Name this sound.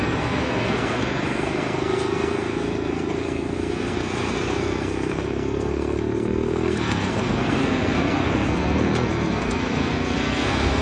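motor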